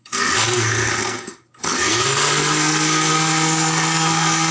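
Electric mixer grinder pureeing boiled, peeled tomatoes in its steel jar. It runs for about a second, stops briefly, then spins up again with a rising whine and runs steadily.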